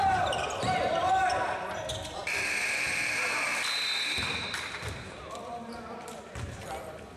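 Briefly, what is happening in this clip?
Indoor basketball game: the ball bouncing on the hardwood court and players' voices calling out, echoing in a large gym.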